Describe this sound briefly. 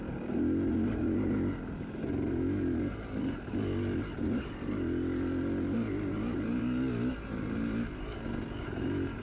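Two-stroke Yamaha YZ dirt bike engine revving hard and dropping back over and over.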